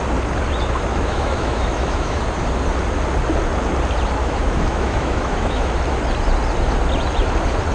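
Steady rush of a river running high and fast, an even wash of flowing water.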